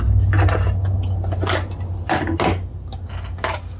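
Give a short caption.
Plastic ink pad cases being handled and set down on a craft mat: soft rustling.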